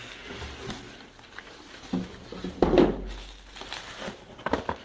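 Bubble-wrap packing crinkling and rustling as a small cardboard box is pulled out of it and handled, in a few short bursts. The loudest burst comes about three seconds in, and there are some sharp clicks near the end.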